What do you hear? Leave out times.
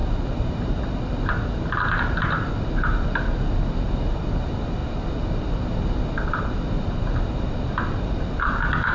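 Computer keyboard typing in short bursts.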